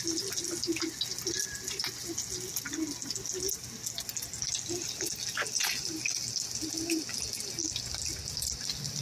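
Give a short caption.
Bacon frying in a cast-iron skillet: a steady high sizzle with many sharp crackles and pops of spitting fat.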